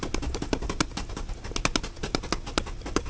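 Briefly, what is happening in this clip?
A knife blade hacking rapidly and evenly into a whole peeled green papaya held in the hand, the traditional way of shredding papaya for som tam.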